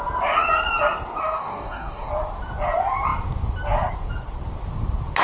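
Hunting dogs baying as they run a rabbit, a few separate calls, then a single sharp gunshot near the end, the loudest sound.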